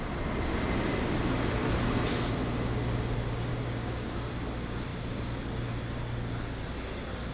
Shalu Station, Shalu District - In the station
From the station hall to the platform